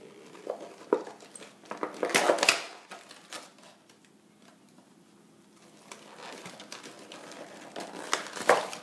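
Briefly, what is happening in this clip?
Paper fast-food bag and paper wrapping rustling and crinkling in irregular bursts as they are handled and unfolded by hand to uncover fried chicken.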